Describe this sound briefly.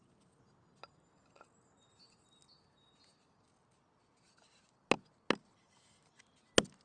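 Sharp wooden knocks as a new stone axe head is tapped down into the slot of its cord-lashed wooden handle: two knocks.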